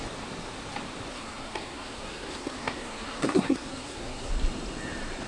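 A large pot of chicken simmering over a wood fire: a steady low hiss with a few faint crackling clicks, and a short clatter about three seconds in as metal tongs turn a chicken in the pot.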